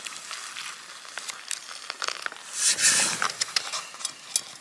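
Water being poured from a pot into a freeze-dried meal's foil pouch, with the pouch crinkling as it is held open. A louder rush of pouring comes about three seconds in.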